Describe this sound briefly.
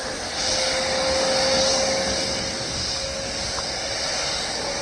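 Steady jet noise from a Boeing 737-800's CFM56-7B engines as the airliner climbs away after takeoff.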